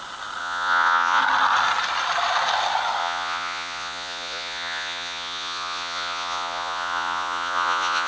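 OO gauge model train running past close by, loudest as the diesel locomotive goes by about half a second in, then its goods wagons rattling along the track, with a rapid run of clicks from the wheels near the end.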